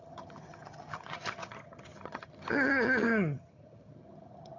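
Light paper crinkling and clicking as a paper clue is handled, then a man's short wordless vocal sound, falling in pitch, about three seconds in.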